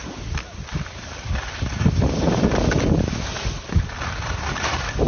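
Wind noise gusting on the microphone of a camera carried by a skier moving downhill, with the hiss of skis sliding over packed snow.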